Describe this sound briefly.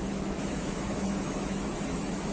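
Steady drone of running engine-room machinery: a constant rushing noise over a low hum.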